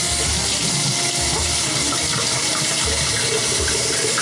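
Kitchen faucet running steadily into a metal sink, the stream splashing over hands and a sharpening stone held under it to wet the stone before sharpening.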